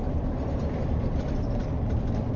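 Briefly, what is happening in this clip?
Heavy-goods-class motorhome driving, its engine and road noise making a steady low drone.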